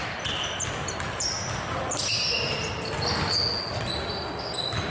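Basketball being dribbled on a hardwood gym floor, with many short, high sneaker squeaks as players run and cut.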